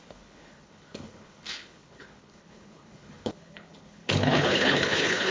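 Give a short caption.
A few soft knocks as strawberries are dropped into an empty blender jar.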